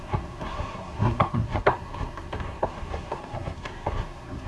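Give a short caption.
Hand screwdriver driving a new screw into a cupboard door hinge.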